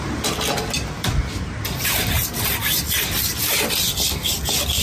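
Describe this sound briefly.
A large broad-bladed knife being sharpened on a flat sharpening stone.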